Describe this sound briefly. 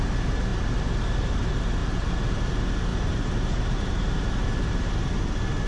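Helicopter cabin noise in flight on the approach descent: a loud, steady deep rotor and engine rumble with a thin, steady high whine over it.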